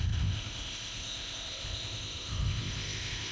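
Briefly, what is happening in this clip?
Walkera V450D03 electric RC helicopter in flight.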